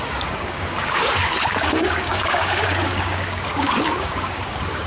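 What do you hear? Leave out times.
Water splashing and sloshing as a man stands in a shallow stream working with his hands under the surface, over the steady burble of flowing water.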